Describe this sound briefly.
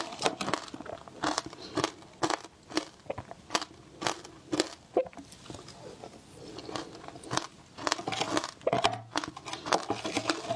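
Close-miked crunching and chewing of mouthfuls of matcha-soaked shaved ice, a dense run of sharp, irregular crunches.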